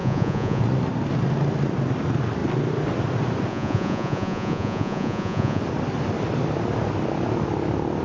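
Small step-through motorcycle engines running as a bike is ridden through a fast-flowing stream, the engine drone wavering in pitch over the steady rush of the water.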